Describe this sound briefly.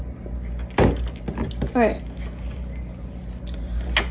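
Knocks on a stone tabletop as a tarot deck is handled.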